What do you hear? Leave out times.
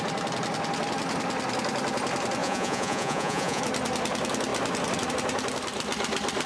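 Landini L55 hot-bulb single-cylinder two-stroke engine running hard under plough load, giving a rapid, even train of loud exhaust beats.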